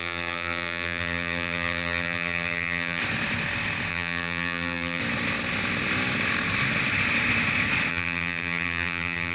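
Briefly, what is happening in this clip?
Enduro dirt bike engines running on the move, the engine note rising and falling with the throttle, over a steady rush of wind and road noise.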